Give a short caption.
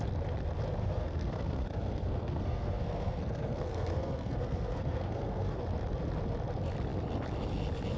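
A steady engine drone with a low hum under a broad rushing noise, even throughout, with a few faint clicks.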